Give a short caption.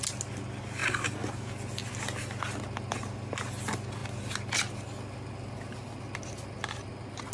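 Plastic shrink-wrap being peeled and torn off a pair of AA batteries by hand.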